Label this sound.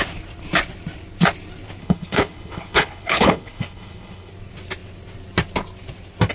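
kitchen handling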